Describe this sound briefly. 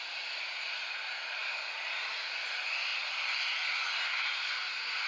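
Four turbofan engines of a Boeing 747-400 at takeoff thrust during lift-off and initial climb.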